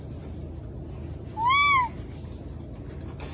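A cat's single short meow about one and a half seconds in, about half a second long, rising then falling in pitch.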